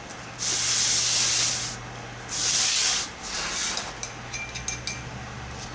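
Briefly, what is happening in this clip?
A large sheet of paper sliding and rustling across the table as it is moved, in four short sweeps.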